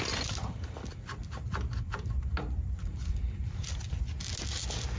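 Small metal parts clinking and clicking as the parking-brake shoes and rear axle hub are handled: a sharp metallic rattle just as it begins, a few light clicks, then a cluster of clinks about four seconds in.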